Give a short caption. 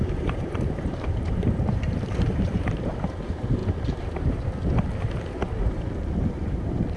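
Wind buffeting the microphone of a handlebar-mounted camera on a moving electric wheelchair bike attachment: a loud, steady low rumble with scattered small clicks.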